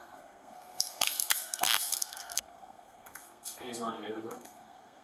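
A quick run of sharp clicks and rattles from handcuffs being handled, lasting about a second and a half, followed by a man's voice and a short "No" near the end.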